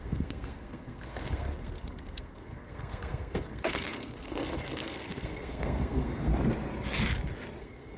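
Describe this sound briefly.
Keys jangling and camera handling noise while walking, with a low rumble of wind on the microphone and scattered sharp clicks.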